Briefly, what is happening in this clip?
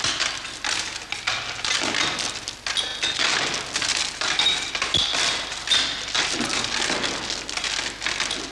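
Heavy metal chain rattling and clinking in uneven surges as it slides down and piles up on the floor: a ghost's chain rattle.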